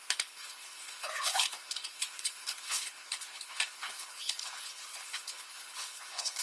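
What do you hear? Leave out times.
Cardboard and plastic packaging being handled and opened: scattered sharp clicks, crackles and crinkles as a small toy box is slit with a table knife and the plastic bags inside are pulled out and crumpled.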